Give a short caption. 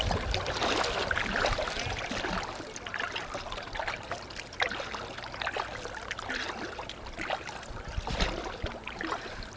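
Water splashing and lapping around a moving kayak.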